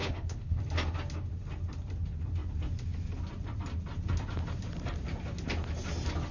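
Old Zremb lift car travelling between floors: a steady low hum from the drive with irregular clicks and rattles over it.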